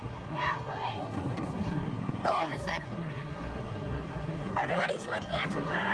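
A vehicle's motor running steadily, with a child's high voice calling out in short bursts three times.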